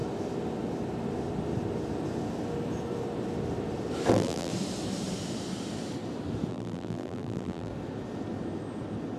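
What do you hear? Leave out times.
Railway station ambience: a steady train hum with a few faint steady tones.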